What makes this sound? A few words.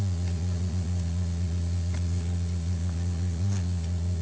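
fax machine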